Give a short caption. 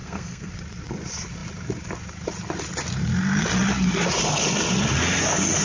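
Nissan Patrol Y61's ZD30 four-cylinder turbodiesel running at low speed.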